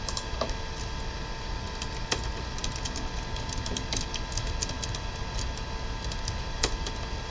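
Typing on a computer keyboard: an irregular run of key clicks with a few mouse clicks. Under it runs a steady whine from the computer itself, which the owner calls obnoxious.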